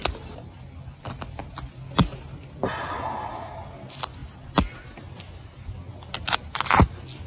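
Copper-tipped pressure flaker pressing flakes off the dull working edge of a chert end scraper to resharpen it: a series of sharp clicks a second or two apart as flakes pop off, with a brief rustle about two and a half seconds in.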